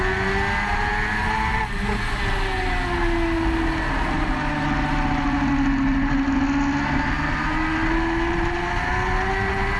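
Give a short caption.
Sportbike engine at high revs, heard from a camera mounted on the bike. Its pitch climbs under acceleration and drops abruptly at several gear changes, and it falls and rises again through the corners.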